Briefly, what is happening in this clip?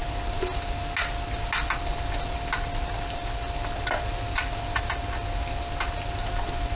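Scattered sharp clicks and light metal taps, about a dozen at uneven intervals with a few in quick pairs, from hand tools working the mounting bolts of a small scooter engine, over a steady faint hum.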